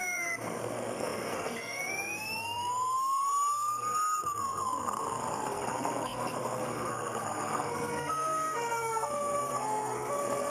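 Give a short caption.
Police vehicle sirens passing: several wailing sirens sliding down.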